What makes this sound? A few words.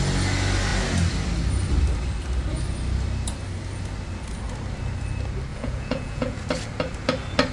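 engine cover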